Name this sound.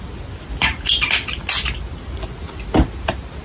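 perfume spray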